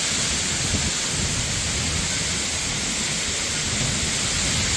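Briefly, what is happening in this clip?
Torrential rain pouring down steadily, with a low, uneven rumble underneath.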